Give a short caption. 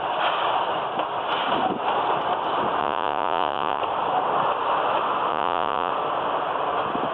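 An 8620-class steam locomotive and its passenger coaches running past close by: a steady, loud rush of running noise with scattered knocks from the wheels and running gear.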